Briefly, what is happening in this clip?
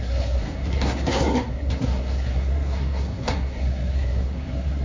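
Heavy truck's diesel engine running steadily.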